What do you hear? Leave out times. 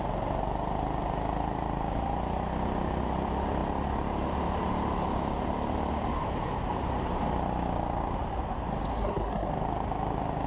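Go-kart engine running hard, heard from on board the kart, its pitch rising and falling as the kart accelerates out of corners and slows into them.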